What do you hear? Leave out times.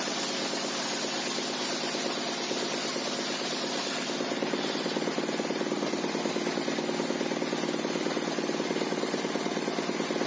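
Engine-driven table circular saw, its blade modified for ripping fibrous timber, running steadily while a long softwood board is ripped lengthwise. The sound grows slightly louder in two stretches as the cut goes on.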